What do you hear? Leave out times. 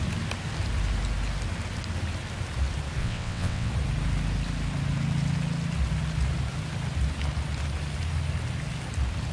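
Steady outdoor hiss with an uneven low rumble underneath and a few faint clicks scattered through it.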